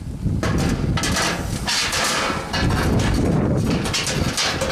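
Metal cooking grates of a Monument Denali 425 gas grill clanking against the firebox and each other as they are set into place, a string of sharp knocks.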